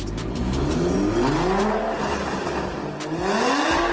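Toyota GR Supra with an aftermarket exhaust being revved while standing still. The engine note climbs and falls back, then climbs again near the end, with a few sharp exhaust pops.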